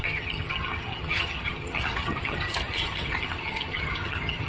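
Chicken pieces shallow-frying in hot coconut oil in a pan, sizzling with many small irregular crackles.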